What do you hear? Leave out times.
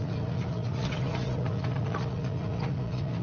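John Deere 6115M tractor engine running steadily under load while ploughing, with a faint steady whine above the engine note. Scattered clicks and knocks.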